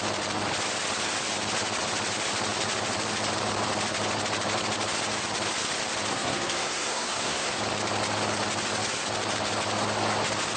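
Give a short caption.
Gyroplane engine and pusher propeller running steadily in cruise flight.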